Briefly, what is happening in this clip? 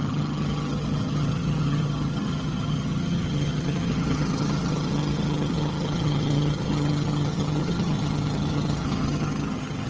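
A tamping rammer (jumping-jack compactor) running at a steady speed. Its small engine drives the spring-loaded foot in rapid, continuous pounding on damp sandy soil.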